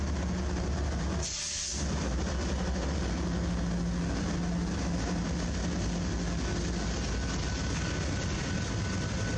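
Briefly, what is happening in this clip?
BNSF freight train's diesel locomotives droning as they approach and pass.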